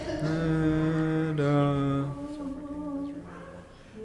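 Unaccompanied Orthodox liturgical chant: voices hold long, slow notes, stepping down in pitch about one and a half seconds in and fading away near the end.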